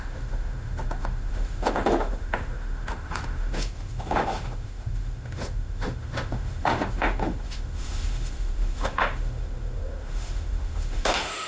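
Light handling sounds on a wooden workbench: scattered knocks and clicks as a small oak block, a steel rule and a pencil are picked up and set down, over a faint low hum. Near the end the hum stops and a faint steady high whine takes over.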